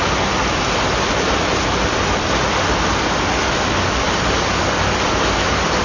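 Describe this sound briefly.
Steady rush of water spilling over a low concrete weir into a canal.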